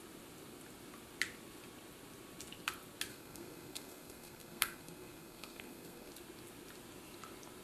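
Silicone spatula folding soft, wet cake batter in a glass bowl: quiet squelching with a few light clicks of the spatula against the glass, the sharpest about five seconds in, over a steady low hum.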